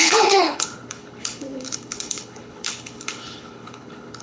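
A young child's short wordless vocal sound, rising then falling in pitch, followed by scattered sharp clicks and crackles of crab leg shells being cracked and eaten.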